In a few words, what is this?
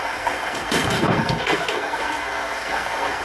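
kitchen noise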